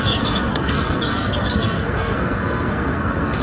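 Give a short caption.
Lakeside outdoor ambience: a steady low rumble with small birds chirping on and off throughout.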